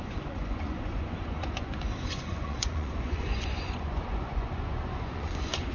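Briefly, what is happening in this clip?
Steady low outdoor rumble with a few faint light clicks.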